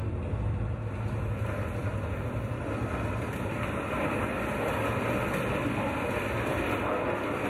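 A steady, rumbling drone soundscape: a low hum with a dense noisy wash above it, unchanging throughout.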